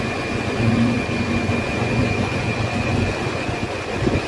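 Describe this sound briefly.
Steady hum of a running motor with a faint high whine, and a few light handling ticks.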